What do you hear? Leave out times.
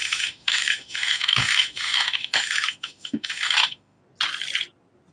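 A rubber brayer rolled back and forth through tacky acrylic paint on a gel printing plate, with a crackling hiss on each pass.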